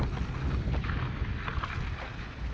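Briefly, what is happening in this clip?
Steady, loud wind buffeting on a GoPro Hero 5's microphone while riding a mountain bike at speed, mixed with the noise of knobby tyres on a dirt trail.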